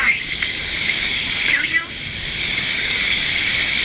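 A woman's voice wailing and shrieking in a high, strained register, made to sound like tormented souls screaming. The sound is sustained and piercing, with wavering cries near the start and again about two seconds in.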